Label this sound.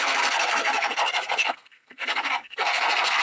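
sanding block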